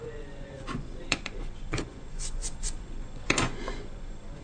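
Light clicks, taps and short scrapes of plastic as a phone's plastic display frame is cleaned with a plastic pry tool on a cork mat, a slightly longer scrape about three and a half seconds in.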